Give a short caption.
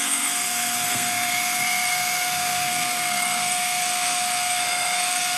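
Bench drill running with a steady whine as a small bit drills holes into the ring groove of an aluminium truck engine piston.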